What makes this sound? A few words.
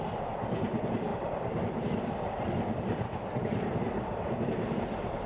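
freight train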